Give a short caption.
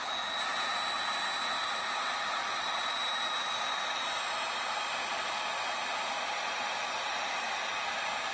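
Electric heat gun running steadily, blowing hot air onto heat-shrink tubing over a crimped battery cable terminal: an even rush of air with a faint high whine.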